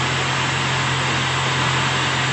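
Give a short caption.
Electric drill with a round abrasive brush running steadily against the refrigerator's sheet-metal edge, scouring off rust.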